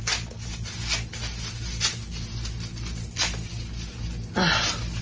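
Protective paper being pulled off a handbag's wristlet strap: scattered short crinkles and light clicks over a steady low hum, with a brief sigh-like breath near the end.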